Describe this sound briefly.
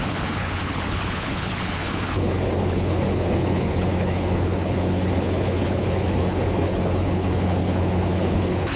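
Zenith CH 750 Cruzer light aircraft in flight.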